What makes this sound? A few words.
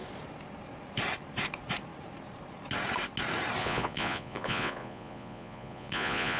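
gas torch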